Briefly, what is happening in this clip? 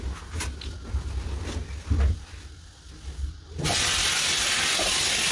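A few faint handling clicks and knocks.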